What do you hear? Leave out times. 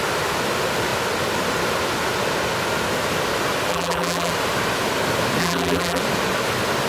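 Steady rush of water tumbling over a small waterfall into whitewater.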